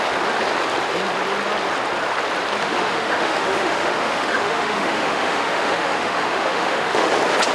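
Steady rushing of a shallow, fast-flowing river current.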